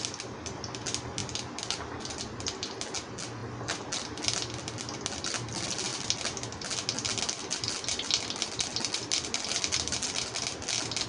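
Mustard seeds popping and crackling in hot oil in a pan, with split urad and chana dal: a rapid, irregular scatter of sharp little pops that grows denser from about four and a half seconds in. It is the tempering (tadka) stage, the seeds spluttering as the oil is hot enough.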